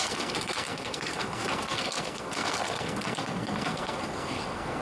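Plastic zip-top bag crinkling and crackling in irregular bursts as it is handled and opened.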